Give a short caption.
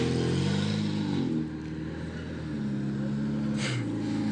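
Engine of a modified off-road 4x4 revving as it drives, the revs rising and falling several times.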